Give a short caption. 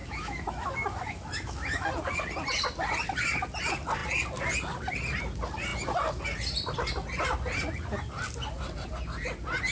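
Mixed flock of chickens, ducks and geese clucking and calling as they crowd around feed, with a few louder calls standing out in the first part and dense, overlapping clucking later on.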